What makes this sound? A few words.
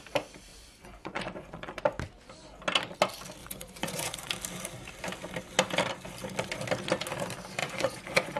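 meat grinder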